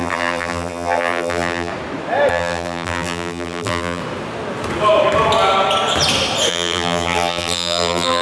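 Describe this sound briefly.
Basketball bouncing on a gym's hardwood floor during play, with the shouts and talk of players and spectators echoing in a large hall.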